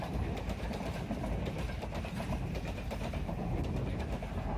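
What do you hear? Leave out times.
A Sri Lanka Railways Class S8 diesel multiple unit, driven by an MTU V12 diesel engine with hydraulic transmission, approaches with a deep engine drone that grows louder.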